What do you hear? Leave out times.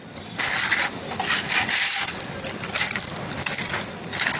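Hands squishing and rubbing masala-coated fish pieces in a steel bowl: a long run of short, wet squelches.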